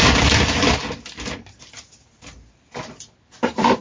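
Sealed plastic mailer bag being opened by hand: about a second of loud crackling and rustling plastic, then a pause, then a few short rustles and clicks near the end.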